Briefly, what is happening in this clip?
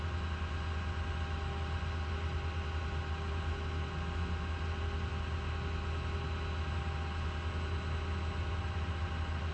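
Flatbed tow truck's engine idling steadily: a constant low hum that stays the same throughout.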